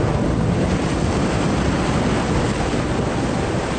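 Fast-flowing muddy floodwater rushing past, a loud, steady wash of noise.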